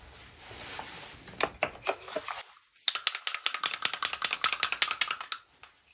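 A few scattered light taps, then a rapid, even run of small clicks, about a dozen a second, lasting about two and a half seconds.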